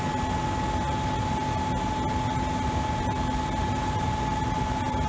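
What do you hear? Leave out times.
Mi-35M attack helicopter's turboshaft engines and rotor running steadily in flight, heard from on board: a constant rush of noise with a steady high whine.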